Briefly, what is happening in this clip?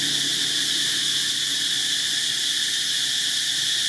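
Steady, high-pitched drone of a chorus of insects.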